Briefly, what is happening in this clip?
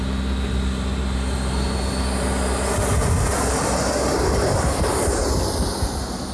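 90 mm electric ducted fan of a 3D-printed MiG-15 RC jet at takeoff power on its takeoff run, a jet-like rushing whine.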